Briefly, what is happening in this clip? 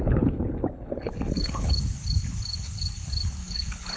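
Stream water rushing and bubbling, heard muffled through a camera held underwater.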